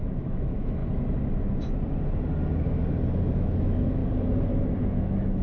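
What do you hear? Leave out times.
Dump truck's diesel engine running, heard from inside the cab. Its note rises and falls a few times as the driver works through the gears.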